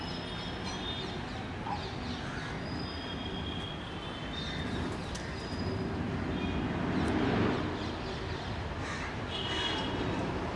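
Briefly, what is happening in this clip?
Steady urban background rumble with short, high bird chirps scattered through it, often in runs of two or three quick notes.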